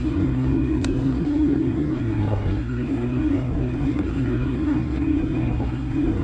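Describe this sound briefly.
A 15 hp tiller outboard motor running flat out on a small rigid-hull inflatable at planing speed, with wind buffeting the microphone.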